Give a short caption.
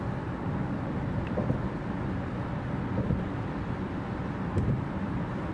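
Steady low rumble of road noise inside a car driving at freeway speed.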